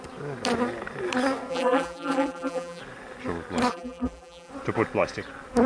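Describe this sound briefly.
Honey bees buzzing around an open hive, single bees flying close past the microphone with a hum that swells and bends in pitch as they pass. Scrapes and clicks of a hive tool on the wooden frames come now and then.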